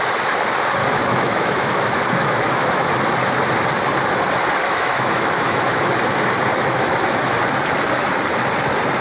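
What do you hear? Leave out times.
Water from a small man-made rock waterfall falling over ledges and splashing into a shallow pool, a steady rushing that does not change.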